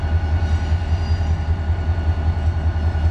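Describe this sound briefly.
Diesel locomotive CSX 6142 idling loudly with a steady low throb, while the cars of a mixed freight train roll past on the next track.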